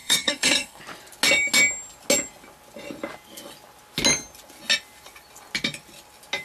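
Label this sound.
blacksmith hammer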